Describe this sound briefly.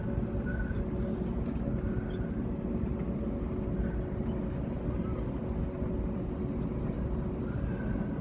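Airliner cabin noise while taxiing.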